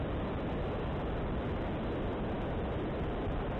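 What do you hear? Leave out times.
Steady rush of airflow and electric ducted-fan noise picked up by a camera riding on an E-flite F-15 RC jet in flight. It is a loud, even hiss with no clear pitch and no changes in level.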